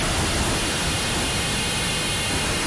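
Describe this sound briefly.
Harsh noise wall: a loud, dense, unbroken mass of static that holds almost unchanged throughout, with only slight shifts in its grain.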